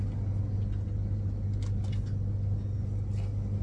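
Steady low machine hum throughout, with a few faint clicks and rustles of okra pods being picked from a plastic tray about two seconds in and again later.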